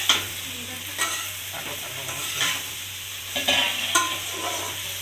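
Metal spatula scraping and knocking against a black iron kadai as drumstick stems and potatoes are stirred, over a steady sizzle of frying. The strokes come at irregular intervals, with a quick cluster near the end.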